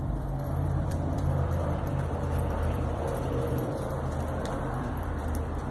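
Riding horse's tack jingling as it is ridden past at a walk on soft sand footing, over a steady low hum.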